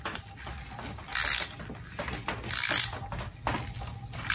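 A quarter-inch NPT pipe tap is turned by hand to cut threads into an oil galley hole in the cast-iron block of a 350 small-block Chevy. It gives a short grating rasp about every one and a half seconds, three times, with faint ticks between them.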